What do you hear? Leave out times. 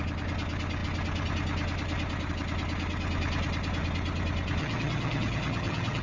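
Fishing boat engine running steadily at a constant speed: an even low drone with a steady hiss over it.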